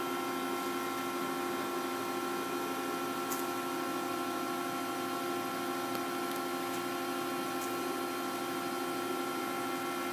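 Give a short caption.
Coil loading machinery running while a steel coil is moved onto the uncoiler: a steady, even machine hum of several fixed tones, with a few faint clicks.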